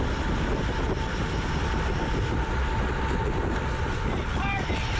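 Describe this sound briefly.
Wind rushing over the microphone of a camera on a road bike moving at about 20 mph in a pack, mixed with tyre and road noise.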